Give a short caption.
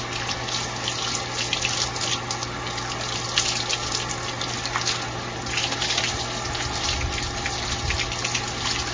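Water running steadily and spattering as a white Jindo dog is given a bath.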